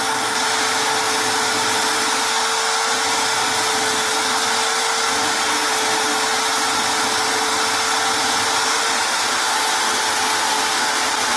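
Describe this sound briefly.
Electric drill motor running steadily at speed with an even whine and hiss.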